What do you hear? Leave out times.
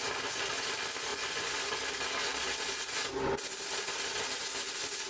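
A power tool cutting steel square tubing.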